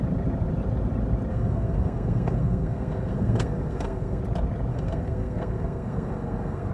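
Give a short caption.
Car engine running and tyres rumbling while driving slowly, heard from inside the cabin.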